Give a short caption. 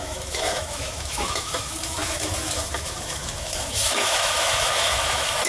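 Potato omelette frying in oil in a steel kadai, with a metal spatula scraping the pan.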